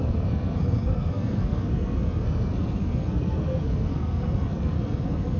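Steady road noise of a moving car, heard from inside the cabin: a continuous low rumble with a hiss above it.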